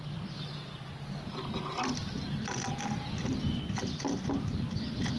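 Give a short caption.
White canary pecking on the floor of its cage.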